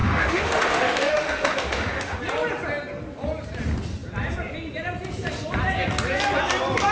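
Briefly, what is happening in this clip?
Amateur boxing bout: voices of coaches and spectators calling out, with repeated sharp thuds of gloved punches and feet on the ring canvas.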